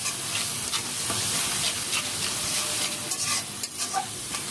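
Onion and spice masala sizzling in hot oil in a pan while a spatula stirs and scrapes through it, with irregular scrapes over a steady frying hiss. The masala is being fried down (kosha) until well cooked.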